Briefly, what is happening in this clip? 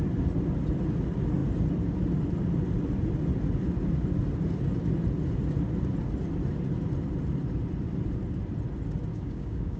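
Cabin noise of an Airbus A320 on its landing rollout: a loud, deep rumble of engines and wheels on the runway that slowly dies down as the airliner slows.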